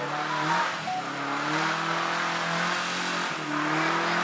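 Off-road 4x4 vehicle engine running under load, its pitch rising and falling with the throttle over a constant noise.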